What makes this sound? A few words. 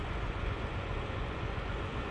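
tractor engine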